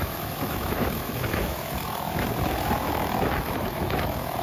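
MD 500E helicopter hovering low just after lift-off: the steady rhythmic chop of its five-blade main rotor over the faint whine of its Allison 250 turboshaft engine.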